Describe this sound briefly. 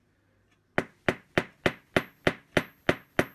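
Small hammer tapping a rivet over on a metal block, peening the rivet head.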